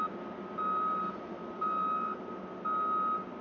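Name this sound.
backup alarm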